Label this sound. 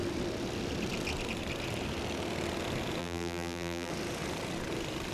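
go-kart engine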